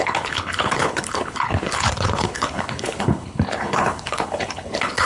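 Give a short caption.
Eurasian red squirrel chewing and gnawing food held in its paws: a continuous run of quick, crisp, irregular crunches.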